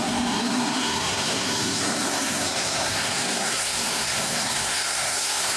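Off-road vehicle's engine revving hard under load as it drives through mud. Its pitch rises about a second in, then holds high with small shifts.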